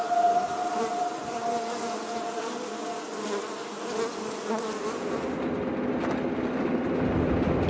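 Steady buzzing hum of a honeybee colony on its comb. About four and a half seconds in it fades and a low rumble of a car driving on a dirt track builds up, growing louder toward the end.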